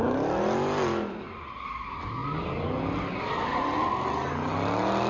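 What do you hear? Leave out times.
A car doing burnout donuts.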